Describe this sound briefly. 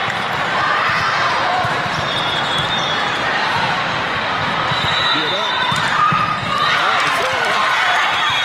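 Indoor volleyball play in a large gym: many voices of players and spectators calling and chattering, with thuds of ball contacts and brief high squeaks of athletic shoes on the court floor, recurring several times.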